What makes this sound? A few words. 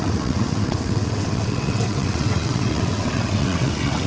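vehicle engine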